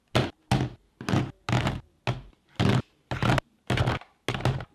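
Portable external hard drives dropped one by one onto a pile on a wooden tabletop: about a dozen short clacks and thunks of hard plastic and metal cases landing on each other, roughly two a second.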